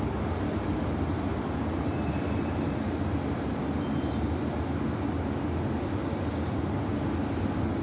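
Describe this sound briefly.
A steady, loud low rumble of engine-like noise with no change in level, and a few faint short high chirps scattered through it.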